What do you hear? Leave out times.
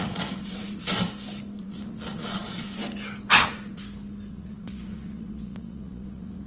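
Router plane shaving the floor of a dado in a pine board down to final depth: a few scraping strokes.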